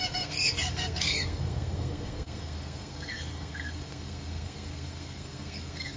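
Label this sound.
lorikeet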